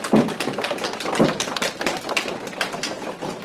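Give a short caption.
A group making a thunderstorm with body percussion: dense finger snaps, leg pats and heavy stomping thumps.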